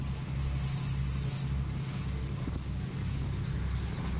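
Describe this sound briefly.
A VT 98 Uerdinger railbus's underfloor diesel engine runs close alongside with a low, pulsing drone, over the even, rapid exhaust beats and hiss of the S3/6 steam locomotive working at speed.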